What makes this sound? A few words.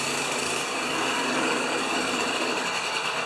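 lawn mower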